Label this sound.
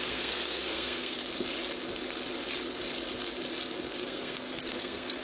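frying bacon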